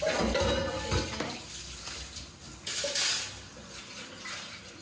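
Metal kitchen utensils and dishes clattering and clinking. A busy cluster of knocks with short ringing comes in the first second and a half, and a smaller clatter follows about three seconds in.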